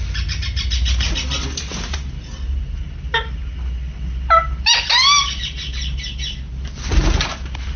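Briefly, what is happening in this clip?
Indian ringneck parakeet flapping its wings in bursts.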